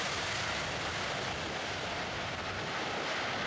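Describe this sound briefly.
WestJet Boeing 737 jet engines during landing and roll-out.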